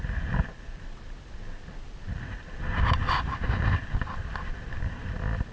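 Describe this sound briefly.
Handling noise of a bath towel and a Pembroke Welsh corgi moving close to the microphone.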